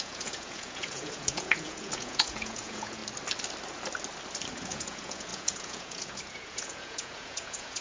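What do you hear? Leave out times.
Water dripping onto rainforest leaves: many irregular small ticks and drips over a faint steady hiss.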